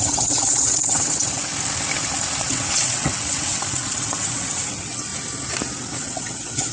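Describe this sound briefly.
Kachori deep-frying in hot oil in a kadai: a steady sizzle, with occasional sharp clicks and knocks of the metal skimmer against the pan.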